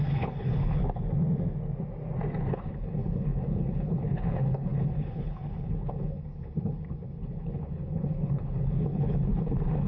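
2011 Subaru WRX's turbocharged flat-four engine running hard with tyres on loose gravel, a steady low drone that dips briefly twice, around two and a half and six and a half seconds in, with a few sharp clicks.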